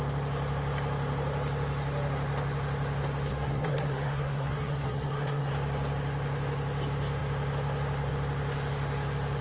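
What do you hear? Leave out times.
Fishing boat's engine running steadily with an even low drone, and a few faint clicks over it.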